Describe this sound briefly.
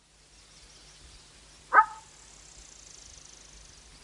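White eared pheasant calling.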